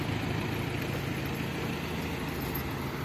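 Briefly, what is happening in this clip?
A vehicle engine running steadily as a low drone over outdoor noise.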